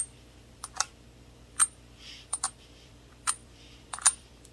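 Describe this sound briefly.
A small glass shot glass with a handle being tapped with toothpick gloves.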